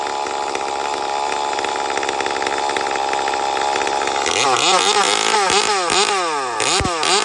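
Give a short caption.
Ported Echo 2511T top-handle two-stroke chainsaw with a 1/4-pitch bar and chain, idling and revved up in short bursts several times.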